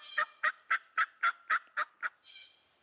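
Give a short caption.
Turkey call yelping to a flock of jakes.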